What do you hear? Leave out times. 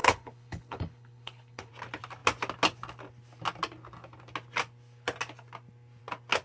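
Plastic makeup palettes being handled: irregular clicks and taps as compacts are opened, snapped shut and set down, over a faint steady hum.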